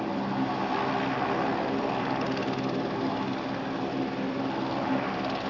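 A helicopter close by, its rotor and engine running loud and steady with a humming beat.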